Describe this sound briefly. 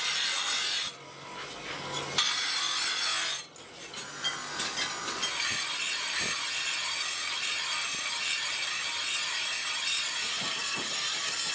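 Steel cleaver blank being ground against a spinning abrasive grinding wheel: a steady, high grinding rasp, broken by about six short pauses.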